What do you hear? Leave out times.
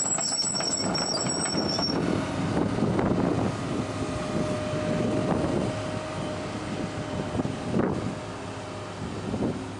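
Komatsu PC200LC-8 excavator's six-cylinder turbo diesel engine running loud and steady.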